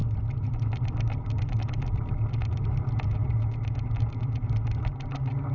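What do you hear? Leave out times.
Wind buffeting and road rumble on a bicycle-mounted action camera while riding, with frequent clicks and rattles.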